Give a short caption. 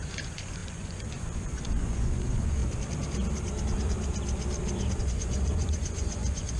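Wind rumbling on the microphone and small waves slapping against a kayak hull, under a high, steady insect buzz that pulses quickly.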